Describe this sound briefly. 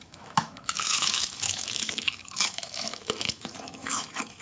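Close-miked biting and chewing of crispy honey-glazed fried chicken.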